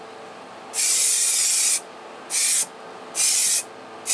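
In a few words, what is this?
spray can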